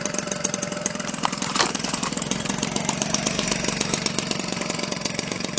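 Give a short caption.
Homelite 25cc two-stroke string-trimmer engine, converted for an RC airplane and swinging an 18x6 propeller, running steadily through a gutted Homelite 30cc muffler. Its speed holds even throughout.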